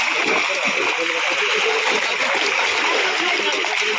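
Many fish splashing and thrashing at the water's surface as they leap against a fishing net, a continuous patter of splashes, with voices in the background.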